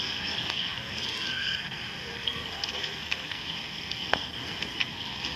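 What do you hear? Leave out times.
Bicycle rolling over flagstone paving: a steady hiss with small scattered clicks and rattles from the bike and camera.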